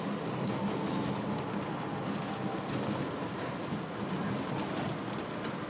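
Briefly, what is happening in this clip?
Running noise inside an R62A subway car on elevated track: a steady rumble of wheels on rail with scattered sharp clicks from the rail joints.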